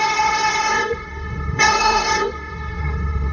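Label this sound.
train horn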